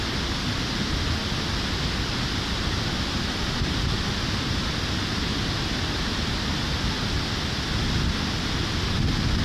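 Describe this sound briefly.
Steady, loud rush of river water spilling over a concrete weir and down its sloping apron, with a few brief low bumps on top.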